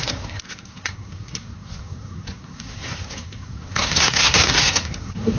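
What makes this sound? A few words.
plastic packet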